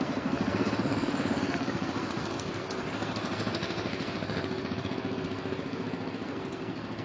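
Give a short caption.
Boeing 767-300 jet engines running at taxi power as the airliner rolls along the ground.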